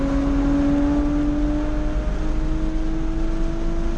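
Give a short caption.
Porsche 911 Carrera 2 (997) flat-six engine heard from inside the cabin under hard acceleration at track speed.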